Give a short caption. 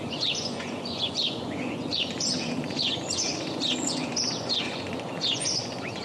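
Dawn chorus of small birds: a dense, unbroken run of short high chirps over a steady low background rumble.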